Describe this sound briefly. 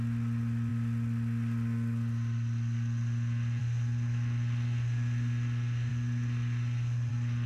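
Electric motor and propeller of an Art-Tech Wing Tiger RC trainer plane in flight, heard from a camera mounted just behind the propeller: a loud, steady drone that holds nearly the same pitch throughout, over a rush of air.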